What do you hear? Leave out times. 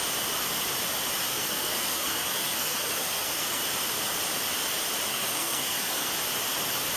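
Steady, unchanging high hiss with no separate sounds in it.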